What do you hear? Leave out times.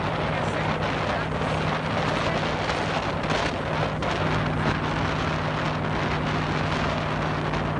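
Power boat's engine running under way, a steady drone, under heavy wind noise buffeting the microphone.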